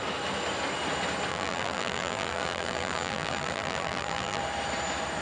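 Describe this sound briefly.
SOO Line and CP Rail diesel locomotives of a freight train rolling past, with steady wheel-on-rail rumble and clatter and thin, drawn-out wheel squeal.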